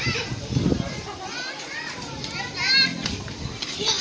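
Children's high-pitched voices, calling and chattering while playing, with no clear words.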